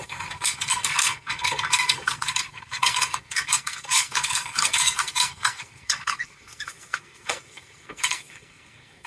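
Quick little clicks and taps of wires and terminals being handled inside a boiler aquastat's metal control box, dense for about six seconds, then only a few scattered ticks.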